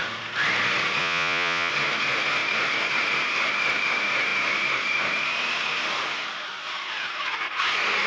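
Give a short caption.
Corded hammer drill boring into a concrete wall, running steadily and loudly.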